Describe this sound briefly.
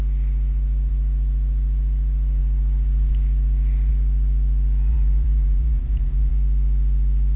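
A steady low hum with a faint high whine above it, unchanging throughout.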